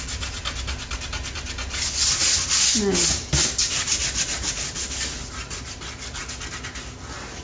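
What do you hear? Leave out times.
Fingers rubbing dried masking fluid off watercolour paper, in rapid strokes.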